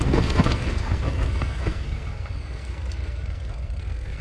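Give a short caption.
Mountain bike riding fast down a dirt trail: a steady rolling rumble from the tyres over dirt and roots, with frequent clatters and clicks from the bike.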